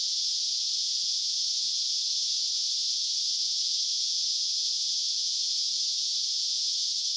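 A dense insect chorus: an unbroken, high-pitched buzz.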